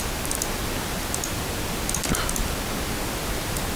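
Computer mouse clicking: a scatter of light, sharp clicks, with one louder short knock about two and a half seconds in.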